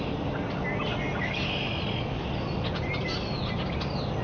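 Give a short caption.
Small birds chirping on and off over a steady low outdoor background hum.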